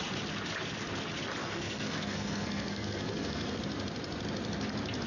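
Diesel engine of a tracked excavator running steadily as a low hum, under the even rush of a fast river.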